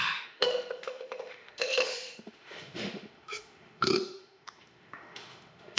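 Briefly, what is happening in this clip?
A man's loud open-mouthed shout right after chugging a cup of water.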